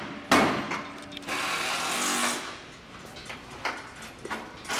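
Construction work in a large hall: two sharp knocks, then a handheld power tool whirring in two bursts of about a second each, with smaller clicks and clatter between them.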